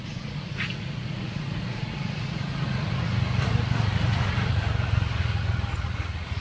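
Engine rumble of a passing motor vehicle, swelling to its loudest around the middle and then easing off. A brief high chirp sounds about half a second in.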